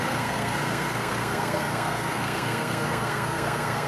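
A small engine running steadily at an even speed, with a fast regular low pulsing.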